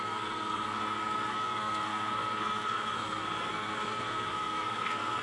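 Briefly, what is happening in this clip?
Black & Decker EC500B electric can opener running hands-free, its motor whining steadily as it cuts around a can lid.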